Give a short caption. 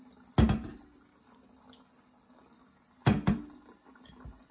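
Metal cookware clanking.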